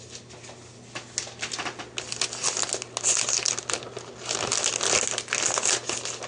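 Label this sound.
plastic packaging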